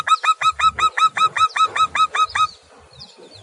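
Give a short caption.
Zebra dove (perkutut) calling.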